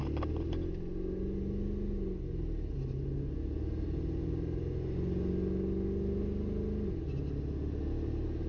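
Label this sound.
diesel engine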